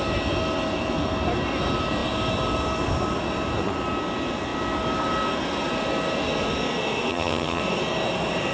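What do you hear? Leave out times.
Loud, steady jet whine and rush of an airliner on the apron, with several high tones held throughout.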